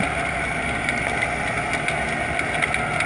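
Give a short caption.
Underwater sound picked up by a camera submerged in the sea.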